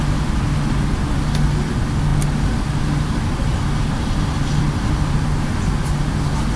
UniGardening HU Adlershof, Newtonstraße, Berlin, Germany - Noise pollution by chemistry building at uni gardening
Sitting on a bench in front of the green house with right ear to the chemistry building and left ear facing to the street.
Recorder: Tascam DR-05
Deutschland, 28 November 2021, 14:30